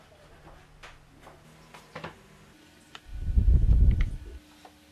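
A wooden board being handled on a wooden workbench, a low rumbling scrape of about a second near the middle, after a few light knocks.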